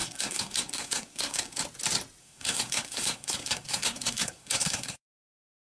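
Typewriter keys struck in rapid succession, a quick run of sharp clicks with a short pause about halfway through, stopping abruptly a little after four and a half seconds in.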